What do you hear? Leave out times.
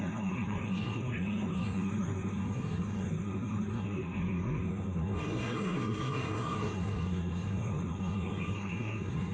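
Passenger train coaches rolling past as the train departs the station: a steady rumble of wheels on rail with a constant low hum.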